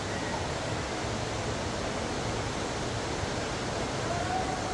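Water rushing steadily over a FlowRider sheet-wave ride: a thin, fast sheet of pumped water pouring up the padded slope.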